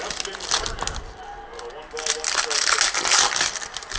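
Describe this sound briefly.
Foil wrappers of 2018 Panini Prizm football card packs being torn open and crinkled by hand, one pack after another.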